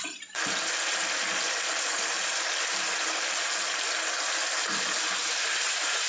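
Blended chili paste with onion, ginger and garlic sizzling steadily as it fries in oil in a wok, stirred now and then with a wooden spoon. It is being cooked down until it dries and the oil separates.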